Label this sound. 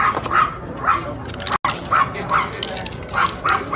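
dog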